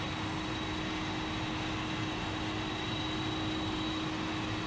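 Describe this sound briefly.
Steady jet whine and rumble from a Boeing 747-400 being pushed back, with a constant high-pitched tone over a lower hum, unchanging throughout.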